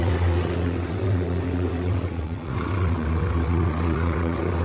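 Earthshaker monster truck's supercharged V8 engine held at high revs while the truck balances on its rear wheels in a wheelie, dropping briefly about halfway through, then picking back up and easing off near the end.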